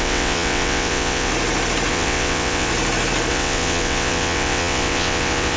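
Steady mechanical hum of a high-pressure aeroponic system running a spray cycle: the pump and the energized zone solenoid valve, with an even hiss behind the hum.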